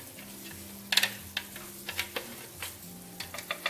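Wooden spoon scraping and tapping onion-yogurt paste out of a plastic grinder jar into a pot of simmering chicken korma. There are several sharp knocks of the spoon against the jar over a steady sizzle from the gravy.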